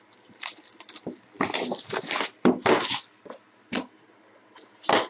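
Hands opening a cardboard box of trading cards and its wrapping: short scratchy rustles and crackles in irregular bursts, the loudest about three seconds in and again near the end.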